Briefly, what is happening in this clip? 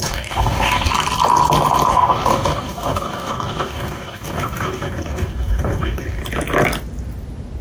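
Brewed coffee poured from a stainless steel Brutrek OVRLNDR French press into glass mugs.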